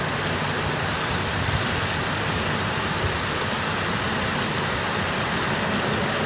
Soundscapes > Nature
Rivier Maas Zachtwater (softwater) River Meuse sample
Recorded during our art residency at the river Meuse at Borgharen Maastricht. We used a Zoom R4 multitrack recorder with use of just the internal microphone. Thank you for listening!